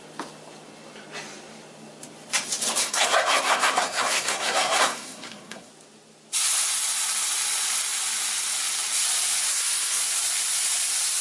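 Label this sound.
frying bacon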